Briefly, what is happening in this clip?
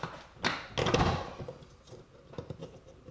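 Plastic push-pin fasteners being pulled by hand from under a 2015 Mustang's rocker panel.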